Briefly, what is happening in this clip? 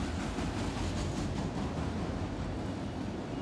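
Freight train of autorack cars rolling past close by at speed.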